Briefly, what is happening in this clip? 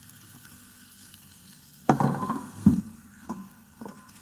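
Kitchen work: a steady hiss.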